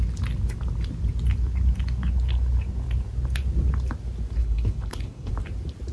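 Kitten chewing dry kibble: faint, scattered small crunches and clicks.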